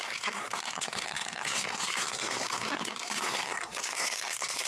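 Thin clear plastic toy packaging crinkled and crumpled by hand: a dense crackling made of many sharp little crackles.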